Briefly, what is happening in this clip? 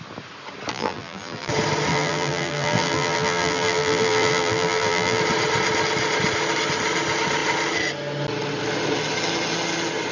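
A bandsaw runs steadily while cutting pine.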